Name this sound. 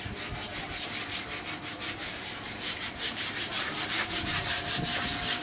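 scraping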